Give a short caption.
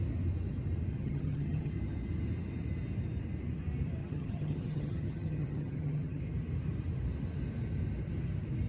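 Double-stack intermodal freight train cars rolling past on steel rails.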